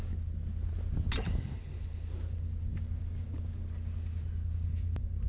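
Steady low rumble of a tow truck's engine running, with a brief sharper sound about a second in.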